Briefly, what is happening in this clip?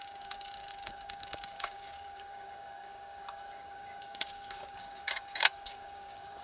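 Scattered light clicks and clinks as the rusty steel plate of a Sandvik 275 handsaw and its loose parts are handled and set down on a table.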